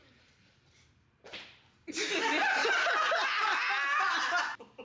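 Several women bursting into loud laughter all at once, about two seconds in, which cuts off sharply near the end.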